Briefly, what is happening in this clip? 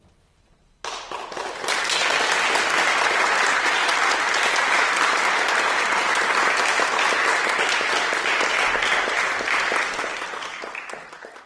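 Audience applauding in a recital hall.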